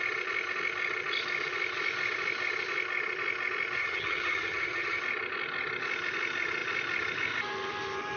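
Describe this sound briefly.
Amewi radio-controlled excavator working its boom and bucket: its electric motors whine steadily.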